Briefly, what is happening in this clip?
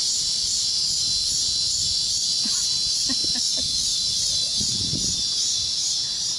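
Loud, steady chorus of summer insects, a high-pitched buzz with an even pulsing texture, broken by a few low rumbles.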